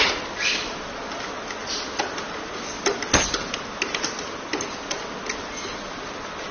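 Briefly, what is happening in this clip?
Small metallic clicks and taps as a coaxial cable connector is fitted onto a port of an RF trainer board and its nut screwed down.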